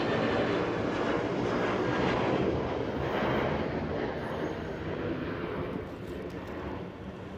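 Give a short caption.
Boeing 737 jet airliner flying overhead.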